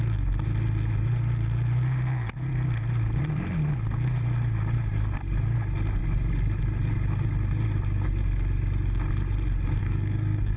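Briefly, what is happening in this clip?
ATV engine running hard and loud on a rough dirt trail, its pitch rising and falling with the throttle, over a steady rushing noise.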